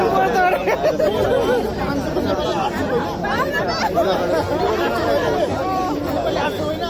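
Loud babble of a dense crowd, many voices talking and calling out over one another with no single speaker standing out.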